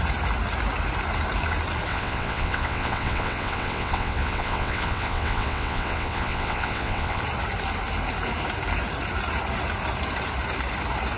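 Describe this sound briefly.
Fountain jets splashing steadily into a pool, a continuous rushing water noise, over an uneven low rumble.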